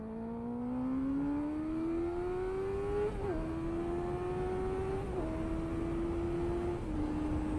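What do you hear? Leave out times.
2005 Suzuki GSX-R600's inline-four engine under hard acceleration.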